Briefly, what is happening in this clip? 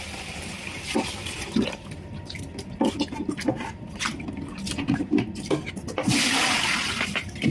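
Tap water running into a stainless steel kitchen sink while cut cucumber pieces are rinsed in a plastic colander, with scattered knocks and rattles of the colander and vegetables.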